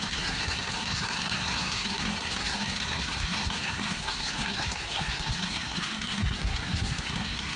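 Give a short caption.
Spring water pouring and trickling steadily from a pipe outlet, with irregular low thumps on the microphone.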